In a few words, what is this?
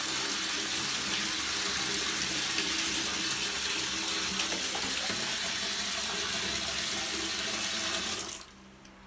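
running water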